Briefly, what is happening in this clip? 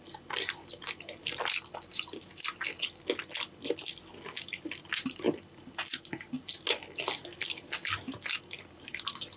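Close-up eating sounds from a Cajun seafood boil: many quick crunches, bites and wet chewing.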